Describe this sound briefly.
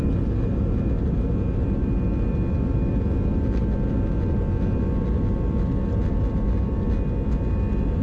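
Airbus A220's Pratt & Whitney PW1500G geared turbofans heard inside the cabin: a steady low rumble.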